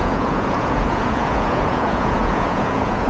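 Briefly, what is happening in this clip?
Street traffic: cars passing one after another.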